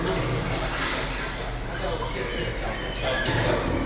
Museum of Contemporary Art, Taipei - Museum ticket hall